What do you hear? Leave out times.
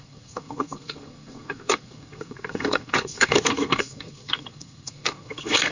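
3D-printed PLA parts being handled and fitted together: irregular sharp plastic clicks and taps as twist-locking pins are pushed through brackets and rods.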